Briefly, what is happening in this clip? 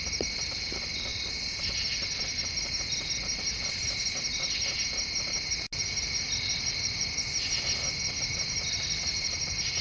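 Night chorus of crickets and other insects.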